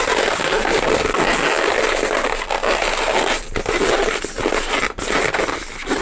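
Inflated latex modelling balloons being twisted and squeezed in the hands, a continuous rubbery rubbing and crinkling with many small crackles.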